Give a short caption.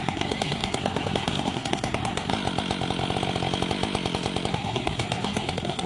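Two-stroke chainsaw running, revved up and down in short blips several times with steadier lower-speed running in between.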